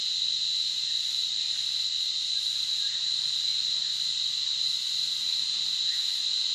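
Cicadas calling in a loud, unbroken chorus: one continuous high-pitched drone that rings in the ear.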